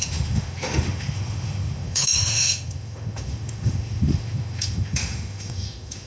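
Crockery and cutlery clinking and knocking as a plate of rice with a spoon and chopsticks is set down on a slatted wooden table, with one louder clatter about two and a half seconds in.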